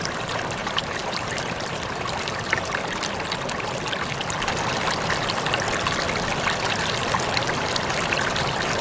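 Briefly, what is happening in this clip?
Aquarium water trickling and splashing steadily.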